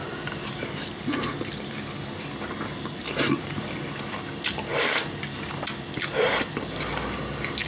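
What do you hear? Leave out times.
Someone eating instant ramen noodles with chopsticks.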